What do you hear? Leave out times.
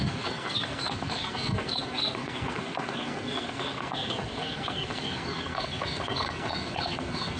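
Ducklings peeping steadily, a quick run of short, high, slightly falling peeps, while their bills peck and tap at feed on the floor of a plastic basin, giving scattered sharp clicks.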